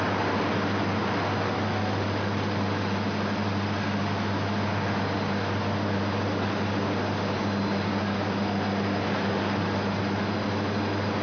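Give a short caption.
Heavy industrial machinery running: a steady, loud low hum over a continuous rushing noise, unchanging throughout.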